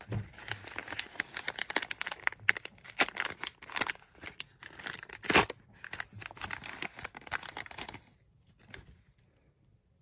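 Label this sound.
paper bag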